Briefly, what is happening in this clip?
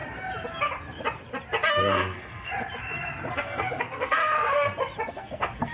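Chickens clucking and calling over one another, many short pitched calls overlapping and repeating all through.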